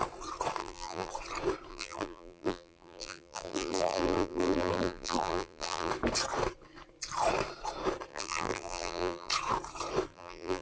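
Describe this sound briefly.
Close-up crunching and chewing of hard, frost-coated blue balls, bitten into one at a time: clusters of crisp cracks with short pauses between mouthfuls.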